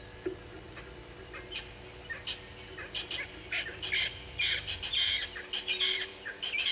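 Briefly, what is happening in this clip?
A bird calling.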